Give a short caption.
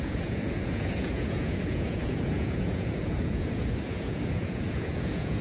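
Wind buffeting the microphone in a steady low rumble, over the wash of ocean surf breaking on the beach.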